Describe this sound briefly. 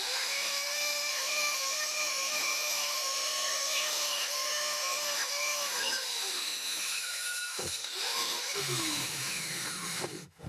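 Two knocks.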